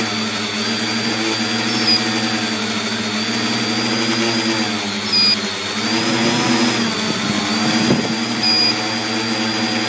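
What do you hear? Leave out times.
Tricopter's three electric motors and propellers buzzing in flight, heard up close from the phone mounted on the frame.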